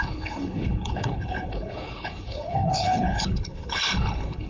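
Light clicks and taps of small metal parts being handled, with a louder clatter about four seconds in.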